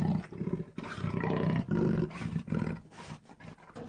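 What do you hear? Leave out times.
Leopard roaring in a long series of rough, low calls broken by short gaps.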